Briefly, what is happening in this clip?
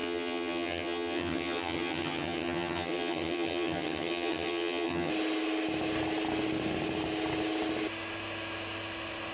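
A few light taps and clicks.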